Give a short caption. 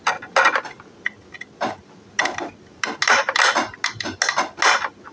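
Plastic clicks, taps and rattles from small battery-powered toy train engines being handled and snapped together on a tabletop, in irregular bursts with a few louder knocks.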